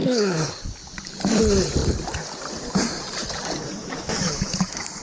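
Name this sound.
water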